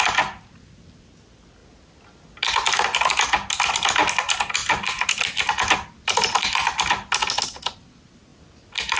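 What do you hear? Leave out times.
Fast typing on a typewriter-style mechanical keyboard with round retro keycaps.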